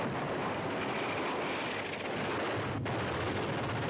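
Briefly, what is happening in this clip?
Battle noise: a continuous loud rumble of explosions and gunfire, with a few sharp cracks standing out.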